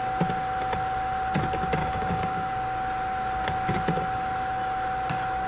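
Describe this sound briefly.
Scattered clicks of a computer keyboard and mouse, typing in a file name and clicking through a save, over a steady high-pitched electrical whine.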